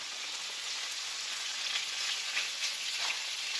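Mahi fillets frying in butter in a pan, a steady crackling sizzle.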